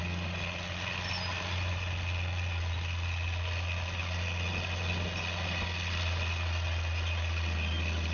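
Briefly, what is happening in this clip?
Heavy diesel machinery engine running steadily with a deep hum.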